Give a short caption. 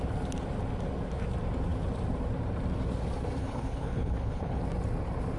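Sailboat's engine running under way.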